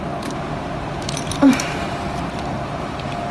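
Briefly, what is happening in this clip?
Small clicks and rattles of Lego Technic plastic parts and tow-hook strings being handled.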